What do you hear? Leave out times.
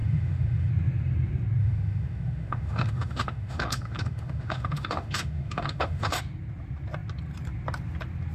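Chainsaw's plastic housing parts being handled and fitted back on: scattered sharp clicks and taps, some in quick clusters, over a steady low hum.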